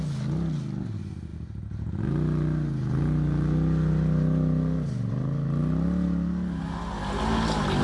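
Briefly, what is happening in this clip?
Off-road side-by-side engines revving up and easing off again and again while crawling up steep rock ledges.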